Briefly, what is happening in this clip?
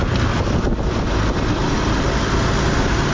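Honda Super Cub C125's single-cylinder engine and exhaust running while riding, its pitch rising and falling as the speed changes.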